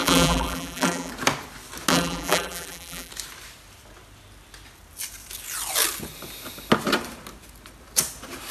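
Ryobi 12V cordless drill driver being handled: several sharp knocks and clicks, then a short faint whir about five and a half seconds in.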